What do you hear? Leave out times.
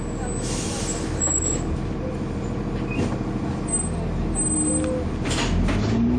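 Dennis Trident 2 double-decker bus's diesel engine heard from inside the bus, running under load.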